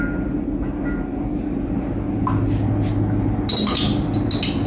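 A metal spoon clinking and scraping against small glass measuring cups: a couple of light clinks, then a quick cluster of ringing glass clinks near the end, over a steady low hum.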